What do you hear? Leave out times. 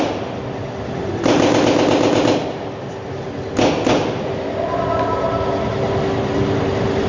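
Paintball markers firing.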